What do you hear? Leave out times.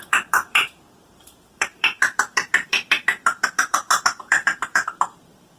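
African grey parrot making a short whistle-like tone.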